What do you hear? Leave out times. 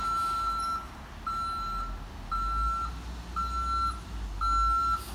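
Crane Carrier LET1 garbage truck's diesel engine running, its low rumble rising and easing.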